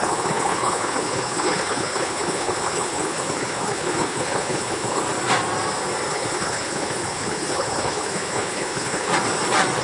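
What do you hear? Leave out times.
Aerosol spray paint can hissing steadily as black paint is sprayed onto a small die-cast toy part, with a few brief clicks now and then.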